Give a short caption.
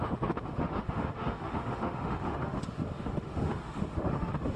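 Heavy wind buffeting the microphone on a small boat moving over choppy water, with the boat's motor running under it.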